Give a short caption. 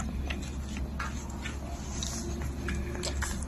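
Puppies suckling at their mother's teats.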